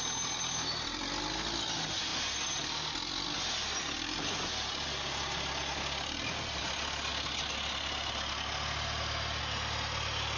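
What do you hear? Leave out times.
John Deere 450G crawler dozer's diesel engine running as the machine works.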